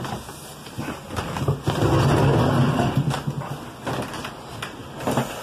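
Movement sounds of a person standing up from a wooden chair: shuffling, scraping and a few knocks, loudest about one and a half seconds in, then a few lighter knocks.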